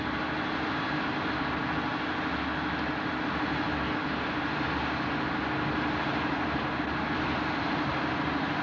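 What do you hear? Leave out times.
Boat engine running steadily underway, heard from inside the cabin as a continuous drone with a low hum.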